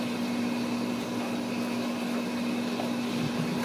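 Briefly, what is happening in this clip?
A steady low hum with room noise, over which come a few faint taps and scuffles from kittens playing on a tile floor.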